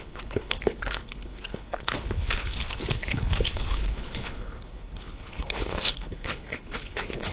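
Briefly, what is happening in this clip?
Close-miked biting and chewing of crisp, fresh salad greens and raw vegetables: irregular wet crunches and crackles from the mouth.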